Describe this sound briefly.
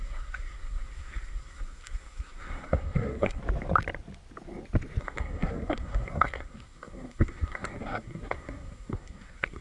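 Sea kayak paddling: water splashing and lapping against the hull with paddle strokes and a low wind rumble on the microphone.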